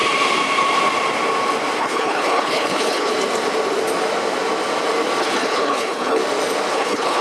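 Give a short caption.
Passenger trains running through a station: a regional multiple unit pulling in and a train passing close by on the nearer track, with a steady rumble and a whine.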